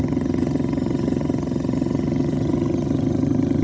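Quad bike (ATV) engine running at a steady throttle as it is ridden, heard close up from the seat, with a fast, even pulsing.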